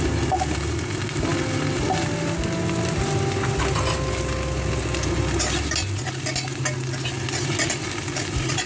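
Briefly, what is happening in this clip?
Carrot chunks sizzling in hot oil in a stainless steel pan, with many scattered pops and the scrape of a metal spatula stirring them. They are being sautéed first to soften them.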